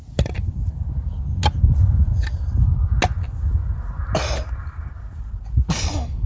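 Pick-mattock striking dry, stony hillside soil: four sharp blows a second or more apart, with two short rasping noises in between.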